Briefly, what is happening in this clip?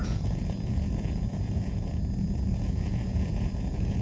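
Lit Bunsen burner flame burning with a steady low rumble while a wire inoculating loop is held in it for flame sterilization.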